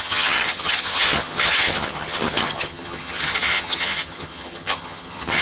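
Agawa Canyon Boreal 21 folding bow saw cutting wood, in uneven rasping strokes.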